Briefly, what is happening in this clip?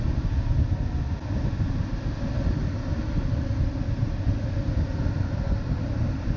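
Steady deep rush of airflow over an LS7-WL glider's canopy and fuselage, heard from inside the cockpit in flight.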